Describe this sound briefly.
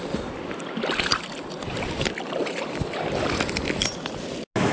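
Steady, loud rush of river water running over rocks and rapids.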